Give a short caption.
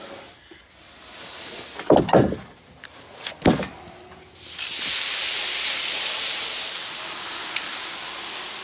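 Fresh-sawn incense cedar boards sliding and knocking together as they are handled.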